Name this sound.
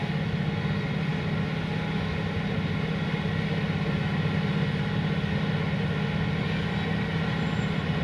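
electric locomotive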